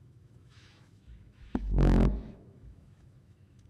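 Microphone handling noise through the hall's PA: a sharp click about two seconds in, then a loud, heavy thump and rumble lasting about half a second, amid faint room tone.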